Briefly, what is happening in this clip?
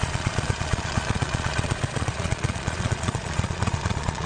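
2009 Harley-Davidson Sportster 1200's air-cooled V-twin engine idling steadily.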